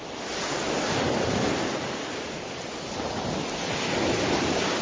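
Sea surf washing in, with wind buffeting the microphone; the waves swell about one and a half seconds in and again near the end.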